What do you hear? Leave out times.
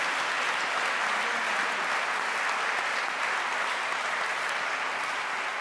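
Audience applauding.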